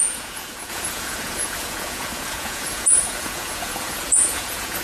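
Short, very high squeaky animal chirps, three of them spaced a few seconds apart, each a quick slightly falling note, over a faint steady background hiss.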